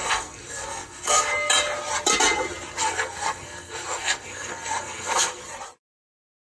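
Metal spoon stirring thick cornmeal porridge in a metal pot, scraping and clinking against the pot. Several sharp knocks of the spoon on the pot come between one and two and a half seconds in. The sound cuts off suddenly about six seconds in.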